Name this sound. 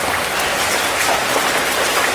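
rain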